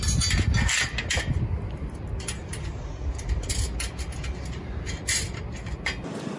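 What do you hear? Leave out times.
Steel bolts, washers and nuts clinking and tapping against a steel bike-rack bracket and top bar as M8 bolts are pushed through and nuts threaded on by hand.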